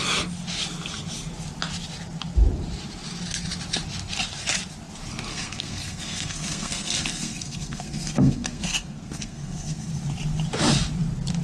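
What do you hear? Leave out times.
Small carving knife slicing and paring basswood by hand.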